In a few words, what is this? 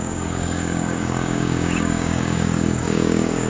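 rooster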